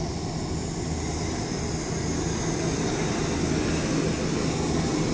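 Steady low engine rumble under even outdoor street noise, with no change through the stretch.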